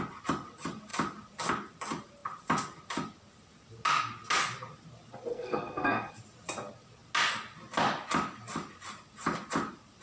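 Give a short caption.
Kitchen knife chopping on a cutting board.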